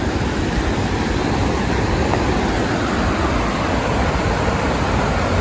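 Mountain stream rushing over rock slabs at a small cascade: a steady rush of water that grows slowly louder.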